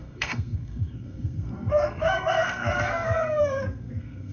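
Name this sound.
rooster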